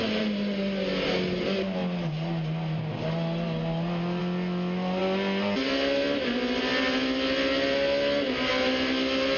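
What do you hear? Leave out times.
Touring race car's engine heard from inside the cockpit under racing load. The revs fall and climb as the car brakes and accelerates, with several sudden jumps in pitch at gear changes.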